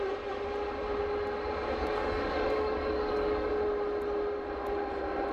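Airbus A321-231's wheel brakes squealing during the landing roll: a steady, high-pitched tone held over the rumble of the rolling jet.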